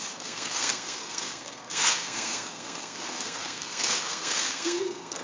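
Tissue paper rustling and crinkling as it is pulled out of paper gift bags, in several bursts.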